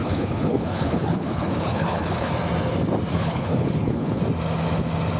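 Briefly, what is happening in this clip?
New Holland combine harvester running while it cuts standing wheat.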